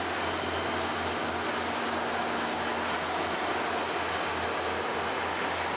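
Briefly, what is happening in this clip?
Diesel passenger train rolling past, wheels clicking in an even rhythm.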